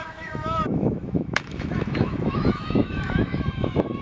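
A single sharp crack one and a half seconds in, the starting signal for a sprint race. It is followed by a busy mix of spectators' voices and outdoor noise as the runners get away.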